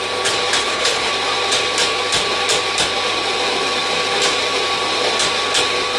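Rancilio Rocky burr grinder running steadily, grinding coffee beans, with a steady motor hum and a run of sharp, irregular clicks.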